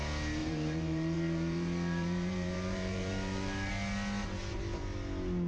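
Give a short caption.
Race car engine heard from inside the cockpit, pulling hard with its pitch rising over long stretches.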